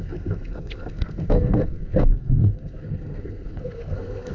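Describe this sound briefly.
Underwater noise picked up by a speargun-mounted camera: low rumbling water movement and gurgling, with scattered sharp clicks and knocks throughout.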